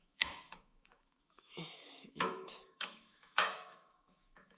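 Click-type torque wrench and socket on the cylinder head bolts of an International Harvester C123 engine. It makes a string of sharp metallic clicks about half a second to a second apart, with a quick run of ratchet ticks near the end. The head bolts are being pulled down to 20 foot-pounds on the first of several tightening passes.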